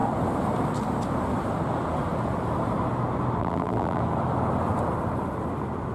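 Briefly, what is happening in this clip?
Busy city street traffic: cars, motorcycles, vans and lorries running in slow, stop-and-go flow as a police motorcycle escort passes through.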